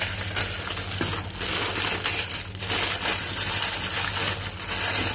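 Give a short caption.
Clear plastic bag crinkling and rustling as it is handled and opened by hand.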